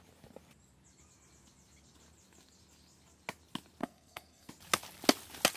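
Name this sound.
wood chopping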